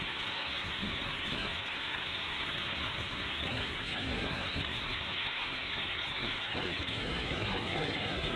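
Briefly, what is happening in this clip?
Water pouring over a small dam's concrete spillway and churning below it: a loud, steady rush.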